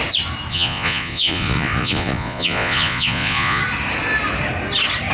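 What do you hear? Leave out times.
A bird calling repeatedly.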